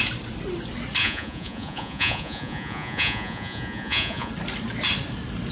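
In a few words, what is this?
ticking clock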